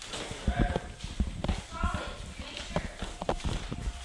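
Irregular thumps and knocks of footsteps and of a handheld camera jostled while being carried at a walk, with a couple of brief bits of voice in between.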